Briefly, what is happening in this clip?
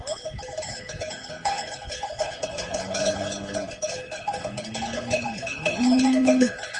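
Many cowbells clanging irregularly as a herd of Brown Swiss cattle moves about, with repeated low rising-and-falling calls of cows lowing.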